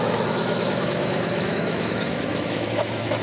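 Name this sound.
diesel locomotive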